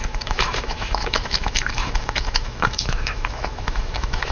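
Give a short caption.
Close-miked eating: chewing with soft wet mouth clicks, and a few louder sips of broth from a bowl.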